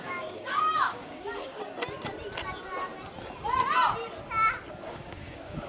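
Children's voices shouting and calling out on a football pitch: short, high-pitched calls about half a second in and again around three and a half seconds in, with a quick run of calls just after, over general outdoor murmur.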